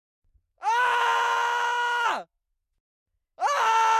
VOXScrm female and male screams dry tk MKH8060
A female and two different male people yelling in an anechoic chamber.
Microphone: Sennheiser MKH 8060
Recorder: Zaxcom Maxx
fear, horror, pain, scared, scream, shriek, yell